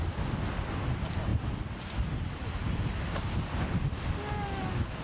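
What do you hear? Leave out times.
Wind buffeting the camera microphone in a heavy, gusting rumble, over the steady wash of surf breaking on the beach.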